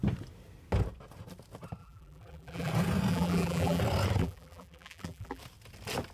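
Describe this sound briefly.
Clear plastic stretch wrap crinkling, crackling and tearing as it is pulled off a cardboard box, in a long run of rustles and sharp crackles.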